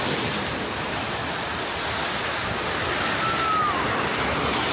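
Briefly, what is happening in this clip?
Surf breaking on a sandy beach.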